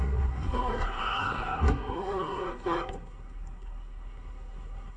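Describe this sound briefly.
Steady road and engine noise of a moving car.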